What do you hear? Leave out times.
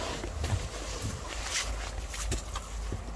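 Wind rumbling on the microphone, with scattered small clicks and light water sloshing while a hooked carp is played in on rod and reel.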